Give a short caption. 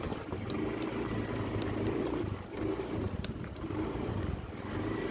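Motor scooter engine running steadily at low speed while riding, with wind noise on the microphone.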